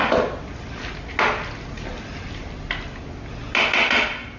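A spoon stirring a thick mix in a slow cooker's crock, knocking and scraping against the pot several times, with a quick cluster of knocks near the end.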